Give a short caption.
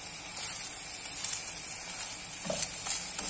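Vegetable crêpe frying in margarine in a nonstick pan, giving a faint, steady sizzle.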